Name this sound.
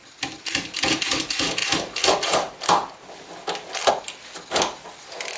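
screwdriver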